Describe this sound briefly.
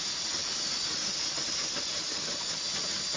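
Powered grain rescue auger running with a steady, loud hiss, drawing corn out of the rescue tube around the trapped person.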